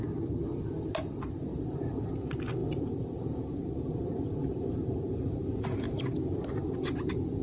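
Outdoor background with a steady low rumble and a faint, evenly pulsing insect chirp high up, under soft rustles and taps of gloved hands handling a plastic cup and tub. A single sharp click about a second in.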